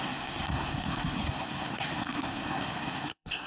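Wood fire crackling in the fire chamber of a small wood-burning camp stove, with scattered sharp pops, the loudest about two seconds in. The sound breaks off suddenly near the end.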